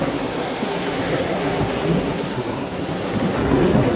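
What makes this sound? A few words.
surf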